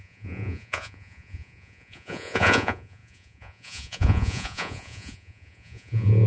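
A metal spoon and ladle clinking and scraping against aluminium cooking pots as rice and soup are served, in a few separate clatters. A short pitched, voice-like call sounds near the end.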